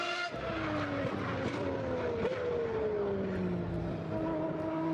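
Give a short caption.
Ferrari Formula 1 car's engine running at high revs.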